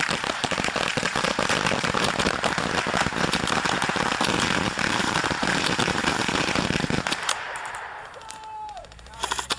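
Airsoft guns firing: a dense rattle of rapid shots for about eight seconds, then after a short lull a close burst of rapid full-auto fire near the end.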